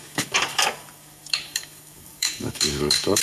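A plastic spatula knocking and scraping against a ceramic mixing bowl as chopped smoked meat is pushed in, a string of sharp clicks and taps, coming thicker in the second half.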